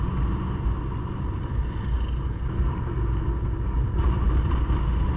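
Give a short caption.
Yamaha FZ25 motorcycle running at road speed, its single-cylinder engine under a heavy, steady rush of wind on the helmet or bike-mounted camera's microphone.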